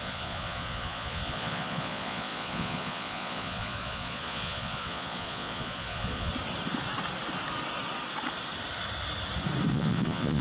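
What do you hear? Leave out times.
C12-class tank steam locomotive standing with steam up, giving a steady high hiss of escaping steam.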